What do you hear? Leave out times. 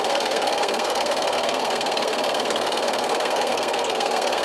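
An 8mm film projector running, a steady mechanical whir.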